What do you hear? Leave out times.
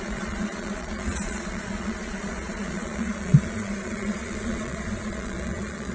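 Honey bees from an open hive and frames of comb buzzing in a steady hum.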